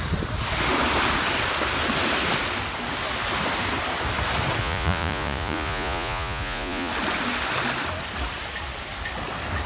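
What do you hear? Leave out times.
Small waves breaking and washing up a sandy shore.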